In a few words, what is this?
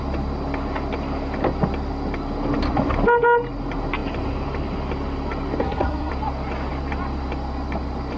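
dashcam and horn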